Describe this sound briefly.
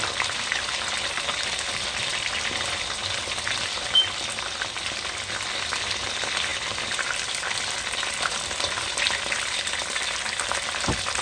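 Chicken wings deep-frying in hot oil, sizzling steadily, with a few sharp clicks of the metal tongs knocking against the pot as the pieces are turned.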